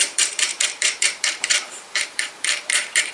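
A metal nut being spun by hand down a threaded bolt: a quick, steady run of sharp little metallic clicks, about five a second, with a brief pause about halfway.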